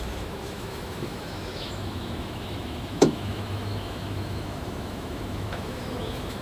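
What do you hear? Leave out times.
Scattered short, sharp knocks and clinks of kitchen utensils against a metal bowl and a wooden board, over a steady faint outdoor hiss. The knocks come in two clusters.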